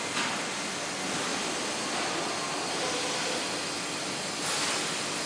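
Machinery running steadily on a beer-keg handling line with an industrial robot arm, with two short metallic knocks near the start and about half a second in, and a brief rush of hiss about four and a half seconds in.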